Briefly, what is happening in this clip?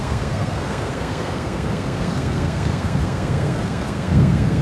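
Steady rain with rolling thunder.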